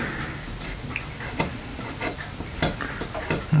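A few faint, scattered clicks and light knocks from wooden parts being handled: a wooden peg being adjusted in its glued hole in a wooden strip.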